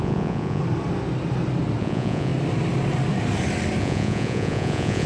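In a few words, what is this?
traffic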